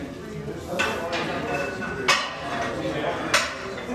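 Three sharp metallic clanks of iron weight plates and a barbell, each with a brief ring, over people talking nearby.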